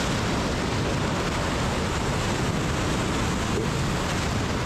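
Ocean surf breaking in the shallows: a wave crashes and foaming water rushes around, a loud steady rush with a heavy low rumble.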